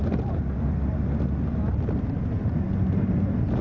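Steady low rumble of a vehicle's engine and road noise, heard from a vehicle moving through city traffic.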